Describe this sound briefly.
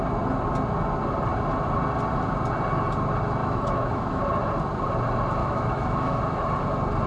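Ship's anchor windlass running steadily, heaving in a wire rope to haul up the anchor chain: a steady mechanical rumble with a constant whine over it.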